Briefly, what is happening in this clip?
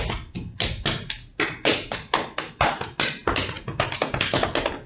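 Body percussion from a dancer.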